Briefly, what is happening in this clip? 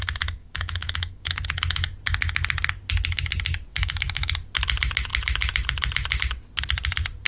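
Mechanical keyboard's modifier keys being pressed: a wilba.tech Salvation with lubed Cherry MX Black Clear Top linear switches and lubed TX stabilizers on a carbon fibre plate. A few scattered clicks.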